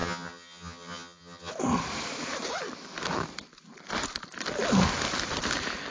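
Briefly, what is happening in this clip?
Soft insulated cooler bag being opened and handled among dry leaf litter: irregular rustling, crinkling and crunching.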